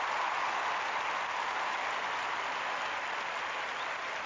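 Studio audience applauding steadily, easing off slightly toward the end.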